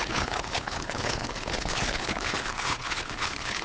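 Paper fast-food bags and wrappers crinkling and rustling as they are handled, a dense run of small crackles that is a little louder in the first second.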